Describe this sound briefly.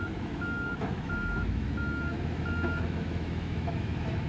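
Diesel engine of a wheel loader working.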